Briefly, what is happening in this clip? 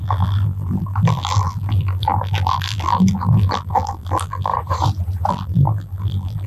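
Steady low running rumble inside a Strizh high-speed train carriage, with repeated crackling and clicking as a plastic packet of earphones is handled and opened, and indistinct voices at times.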